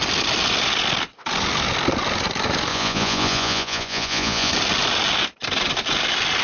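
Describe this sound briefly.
Bowl gouge cutting the outside of a big blue pine bowl blank spinning on a wood lathe.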